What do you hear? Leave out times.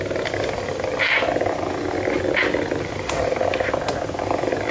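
Hexbug Nano vibrating toy bug running on a hardwood floor: a steady low buzzing rattle, with sharp ticks and taps now and then.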